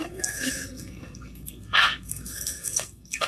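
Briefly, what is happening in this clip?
Eating cooked lobster by hand: shell cracked and peeled with the fingers.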